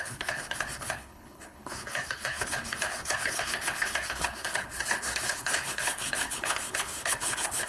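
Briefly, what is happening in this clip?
Knife blade being sharpened by hand in a guided-angle jig: an abrasive on a guide rod is stroked quickly back and forth along the edge at a fixed 20° angle, making a steady, fast scraping.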